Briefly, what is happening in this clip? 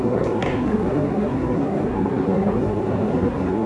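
Steady low background rumble that holds an even level throughout.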